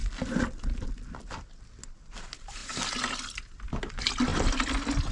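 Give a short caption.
Water splashing and sloshing in uneven surges.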